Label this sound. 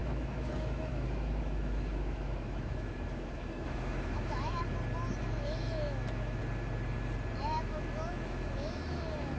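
car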